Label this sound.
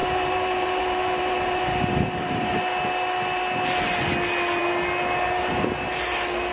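paint sprayer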